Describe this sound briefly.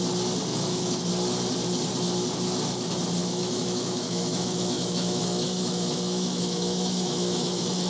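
Turismo Carretera Dodge race car engine running loudly on a chassis dyno.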